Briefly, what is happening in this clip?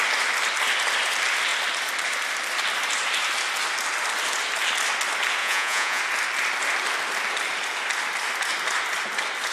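The last sung note fades out.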